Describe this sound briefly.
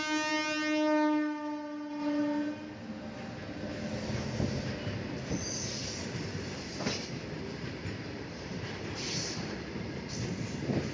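Indian Railways WAP-4 electric locomotive and express coaches passing at high speed: a loud, steady rush of wheels on rail.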